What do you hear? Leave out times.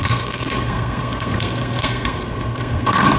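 Cooked snow crab leg shells cracking and snapping as they are broken apart by hand: scattered sharp cracks and small crinkling clicks.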